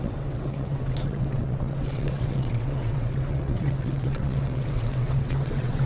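Boat engine running steadily with a constant low hum.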